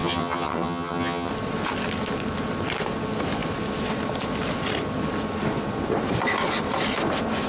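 Scattered light clicks and rustles of a heavy battery cable being handled and pulled through a vehicle's engine bay, then footsteps, with a denser run of knocks near the end and a faint steady hum underneath.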